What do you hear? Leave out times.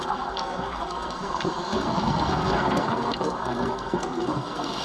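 Underwater ambient sound on a scuba dive.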